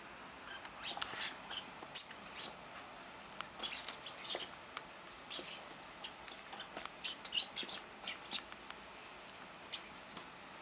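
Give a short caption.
A corgi puppy moving about and nosing at a wooden rack.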